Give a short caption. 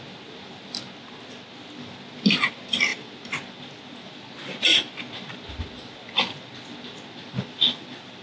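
Metal fork clinking and scraping on a ceramic plate while cake is eaten from it: irregular sharp clicks that come in scattered clusters, with quiet gaps between.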